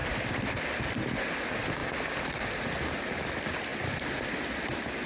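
Steady rushing noise of a rocky creek flowing, mixed with wind on the microphone. Scattered light ticks and a few soft thumps run through it.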